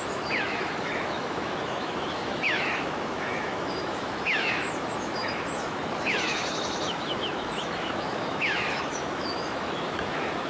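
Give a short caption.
A bird calling.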